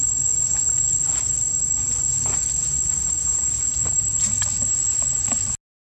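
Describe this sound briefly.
A steady, high-pitched chorus of insects, with scattered light rustles and scuffs in dry leaf litter as two macaques wrestle on the ground.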